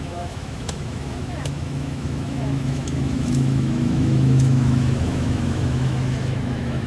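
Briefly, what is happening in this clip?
Steady road-traffic rumble from passing motor vehicles.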